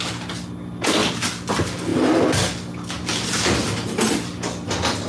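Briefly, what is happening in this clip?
Kitchen cupboard and drawer sounds: scattered knocks and a clatter of utensils being handled.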